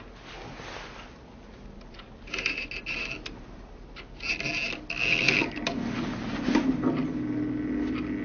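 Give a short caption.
Small geared motor of a homemade pet food feeder running steadily, turning the feed shutter with a steady hum and a rubbing, scraping noise.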